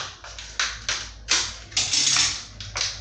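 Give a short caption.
Irregular crackling and clicking of plastic from hands working a tube of white silicone sealant and its packaging.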